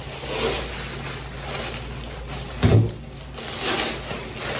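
Plastic wrapping crinkling and rustling as a cooking pot is pulled out of it, with one short knock about three seconds in as the pot is set down on the table.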